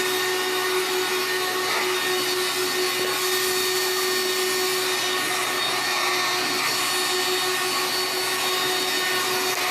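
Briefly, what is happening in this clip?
AIRSEE cordless handheld vacuum cleaner switched on.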